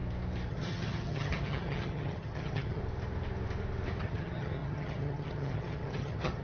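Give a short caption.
Leyland Titan double-decker bus engine running at a steady drone, with frequent light rattles and knocks from the bodywork over it.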